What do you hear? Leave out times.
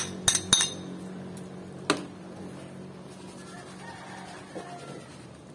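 Metal spatula clinking and scraping against a metal wok while a coconut-milk mixture is stirred.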